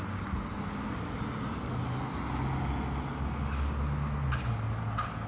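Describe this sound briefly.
A steady low rumble of a motor vehicle.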